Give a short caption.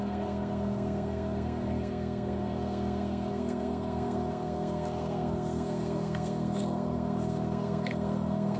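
An engine running at a steady pitch, slowly growing louder.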